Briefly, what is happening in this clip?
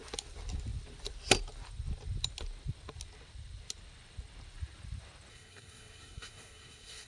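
Camera handling noise: low thumps and scattered light clicks and knocks as the camera is moved and set down.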